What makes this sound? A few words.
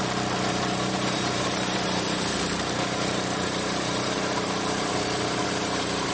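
sawmill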